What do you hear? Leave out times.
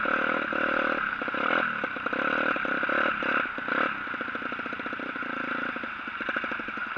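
Pit bike engine running at a steady pace while ridden over a snowy track, heard from onboard, with frequent rattling knocks as the bike goes over bumps.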